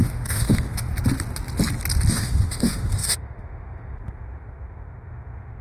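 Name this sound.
footsteps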